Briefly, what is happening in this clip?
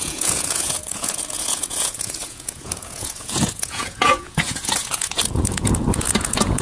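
Birch-wood fire crackling, with dense sharp pops and snaps over a high hiss.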